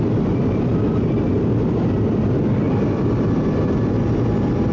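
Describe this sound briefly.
Boeing 737-800 cabin noise on approach with flaps out: a steady, loud roar of airflow and CFM56 jet engines heard from a seat by the wing.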